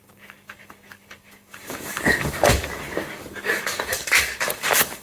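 Siberian husky pup scratching an itch and grooming himself: at first faint, rapid, even ticks, then from about one and a half seconds in, irregular clicks and rustles of mouth and paws working at his fur.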